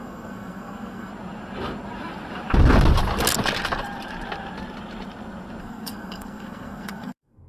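Vehicle crash heard from a dashcam: steady road noise, then a loud sudden impact about three seconds in, followed by about a second of breaking and cracking debris. The sound cuts off abruptly near the end.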